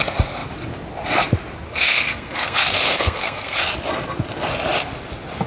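Paper towel wiped and scrubbed over carbon-covered piston crowns wet with cleaner, faint irregular rubbing strokes with a few soft knocks.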